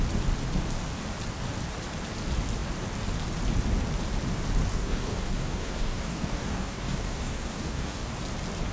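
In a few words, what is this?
thunderstorm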